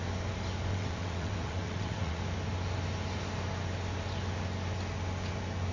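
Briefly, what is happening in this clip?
Steady low hum of a car at idle, stationary in stopped traffic.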